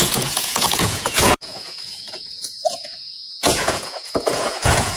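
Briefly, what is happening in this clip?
A steady high insect drone with short falling bird calls.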